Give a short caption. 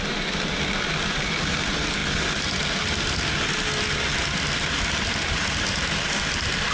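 KATO 117-series N-gauge model train running along layout track: a steady rolling rumble of small wheels on rails with motor hum.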